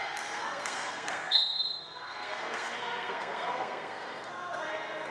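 Volleyball referee's whistle: one short, shrill blast about one and a half seconds in, over a gym's chatter of voices and a few sharp knocks of balls and feet in the echoing hall.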